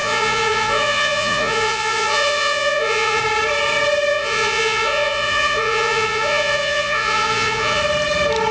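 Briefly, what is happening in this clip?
Fire engine (tankautospuit) on a priority run.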